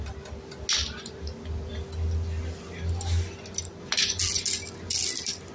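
A small parrot's claws clicking and scraping on a glass tabletop and metal tray, then its feet stirring loose seed. There is one sharp click about a second in, and short rustling bursts near the end.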